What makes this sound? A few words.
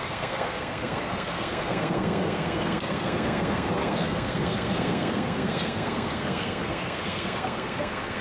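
thunderstorm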